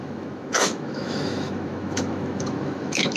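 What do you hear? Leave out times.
Close-up eating sounds: a person eating snail curry by hand, with irregular sharp clicks and short sucks as snails in their shells are handled and sucked at the mouth, over a steady low background hum.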